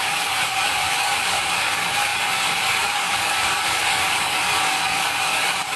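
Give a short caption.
Band sawmill running with a steady mechanical whine.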